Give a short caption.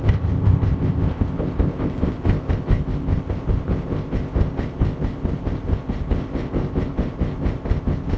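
Small fishing boat's engine running steadily with a fast, even chugging.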